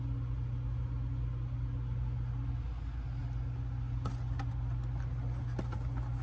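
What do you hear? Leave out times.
Steady low hum.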